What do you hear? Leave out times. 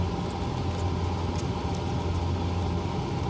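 A steady low motor hum.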